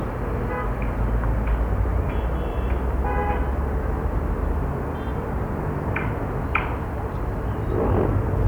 Tvrđava Svetog Ivana, Put do Svetog Ivana, Montenegro - Murmur of Kotor
Murmur of the city, recorded from high point. Banging noise from industrial areas.
Rumeur de la ville, capturé d’un point haut. Bruit d’impacts venant d’un chantier.
29 March 2017, ~18:00